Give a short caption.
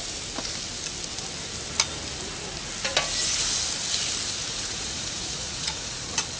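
Vegetables sizzling on a hot plancha's steel cooking plate, with scattered sharp clicks and scrapes of a metal spatula against the plate as they are turned.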